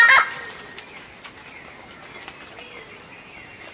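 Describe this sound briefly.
Bird-of-paradise calling.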